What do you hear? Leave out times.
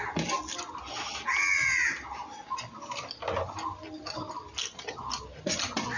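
Close-up eating sounds: wet clicks and smacks of chewing, and rice and curry being squished and mixed by hand in a steel bowl.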